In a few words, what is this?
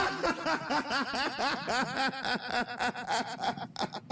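laughter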